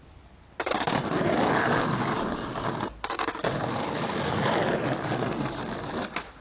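Skateboard wheels rolling on rough concrete close to a ground-level microphone, starting suddenly about a second in, then two sharp cracks near the end as the tail pops and the board slaps back down on a flip attempt.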